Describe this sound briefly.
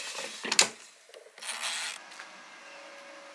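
Kitchen handling noise: a run of sharp knocks and clatter.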